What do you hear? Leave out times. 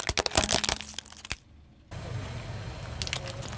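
Car tyre rolling over hard plastic toys, the plastic cracking and snapping in quick runs of sharp cracks, over the low steady running of the car's idling engine. The sound breaks off abruptly several times between separate takes.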